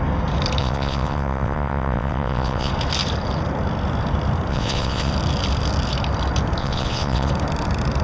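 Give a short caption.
RC scale crawler truck climbing over rocks: its tyres and chassis scrape and rattle against stone in irregular bursts, over a steady low rumble.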